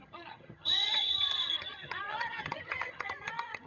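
A referee's whistle blows one steady, high blast of almost a second, about a second in; it is the loudest sound. Voices of players and spectators call out around and after it.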